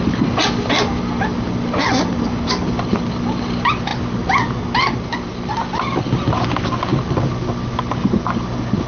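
Young mink squeaking while they play-fight: a dozen or so short, high chirps scattered through, some rising and falling in pitch.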